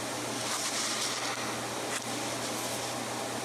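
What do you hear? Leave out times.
Steel-tipped gold fountain pen nib scratching across the paper of a writing pad in a few separate strokes, over a steady low hum.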